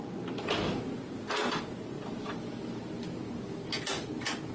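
Closet door being opened, with a few knocks and clicks: the loudest about a second in, another soon after, and a couple more near the end.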